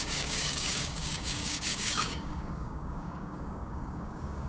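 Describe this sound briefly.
A metal pizza peel scraping across the pizza oven's baking stone in several short bouts as the pizza is turned, over the steady roar of the oven's propane burner.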